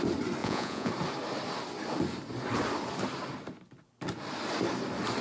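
Two upturned plastic bowls being slid and shuffled around on a tabletop: a continuous rough scraping and rubbing, with a brief pause a little past three and a half seconds in.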